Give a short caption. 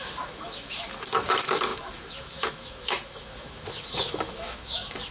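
Outdoor birds calling.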